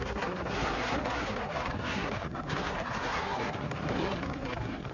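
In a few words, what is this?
traffic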